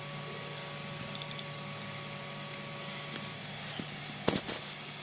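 Steady low hum with a faint higher steady tone, broken by a few sharp clicks after about three seconds, the loudest a quick pair of clicks near the end.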